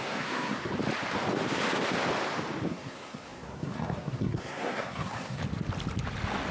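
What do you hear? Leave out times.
Small waves washing onto a sandy beach.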